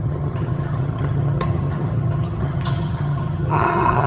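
Celluloid-style table tennis ball bouncing a few times with light, sharp pings as it is passed back between points, over a steady low hum in the hall.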